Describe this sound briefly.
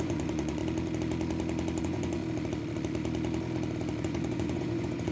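Mitsubishi TL33 brush cutter's 33cc two-stroke engine (36 mm bore) being revved and let back down again and again.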